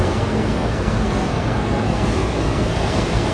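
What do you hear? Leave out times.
A large container ship passing close by.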